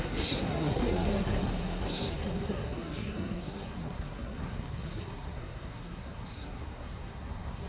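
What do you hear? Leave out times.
House sparrows chirping.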